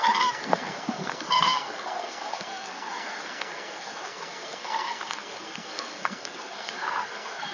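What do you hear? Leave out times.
A flock of common cranes (Grus grus) calling in flight.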